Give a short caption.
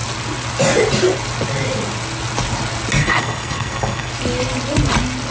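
Beef bulgogi with garlic and onions frying in a pan with a low, steady sizzle.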